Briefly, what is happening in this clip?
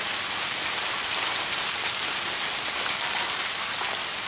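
Steady rainfall: a dense, even hiss of drops pattering on surfaces, with many small drop ticks and no change in strength.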